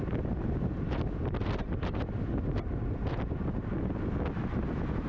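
Wind buffeting the microphone of a camera on a car at freeway speed, over a steady deep road rumble, with short crackles now and then.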